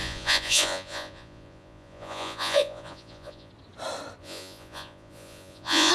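A person breathing hard in several separate short gasps, spread about a second apart through the quiet.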